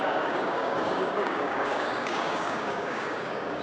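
Table tennis rally: the ball ticks sharply off the bats and the table, about two hits a second, over the steady din of a sports hall.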